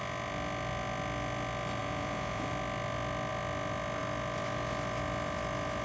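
Steady electrical hum with several constant tones and no other activity, with one faint tick late on.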